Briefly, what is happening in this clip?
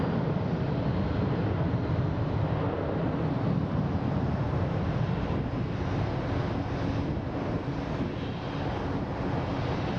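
Boeing 737-700's CFM56-7B turbofan engines at takeoff thrust, a steady jet noise with a low hum under it as the airliner rolls down the runway and lifts off.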